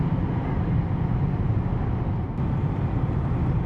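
Steady low drone of a passing inland cargo vessel's diesel engine.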